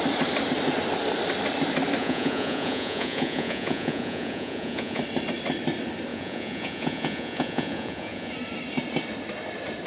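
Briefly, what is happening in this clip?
Electric-hauled passenger train (EU160 locomotive and coaches) passing close at speed: a steady rolling rumble of wheels on rail with many sharp clacks over the rail joints.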